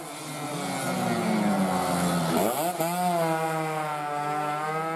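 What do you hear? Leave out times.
Underbone road-racing motorcycles running hard, their engines repeatedly revving up and dropping back as they shift and pass, with several bikes audible at once at times.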